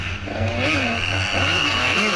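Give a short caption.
85cc motocross bike's engine running hard.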